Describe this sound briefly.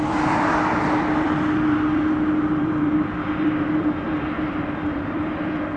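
Jet airliner engines running.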